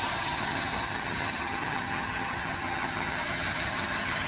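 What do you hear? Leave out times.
Flatbed tow truck's engine running steadily while its winch pulls a pickup up the tilted bed.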